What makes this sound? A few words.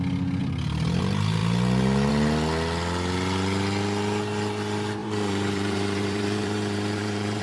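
tractor engine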